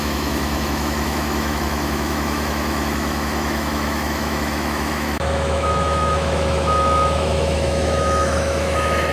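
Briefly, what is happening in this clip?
Prinoth SW4S tracked sidewalk tractor running steadily with its front snowblower throwing snow.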